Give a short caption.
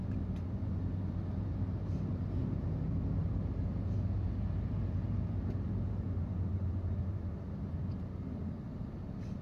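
Steady low engine and road rumble heard from inside a moving car.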